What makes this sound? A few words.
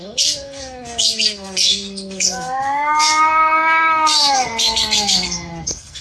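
cat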